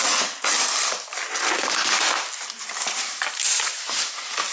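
A cardboard shipping box and its packing being torn open and rustled by hand. The noisy rustling goes on with short breaks.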